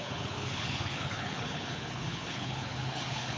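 A steady, even droning background noise, mechanical in character, with no clear strokes or changes.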